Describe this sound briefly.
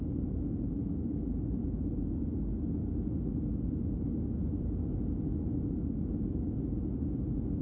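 Steady low rumble of a Boeing 737-800's CFM56-7B jet engines and rushing airflow, heard inside the passenger cabin during the climb after takeoff, with a faint steady high tone over it.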